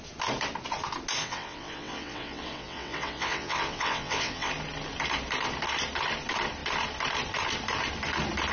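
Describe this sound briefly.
Plastic toy kitchen pieces handled and clicked together, with scraping and rustling.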